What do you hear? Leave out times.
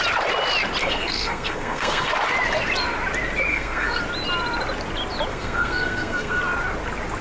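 Birds chirping and calling, many short arched whistled calls overlapping throughout, with a few brief louder noises now and then.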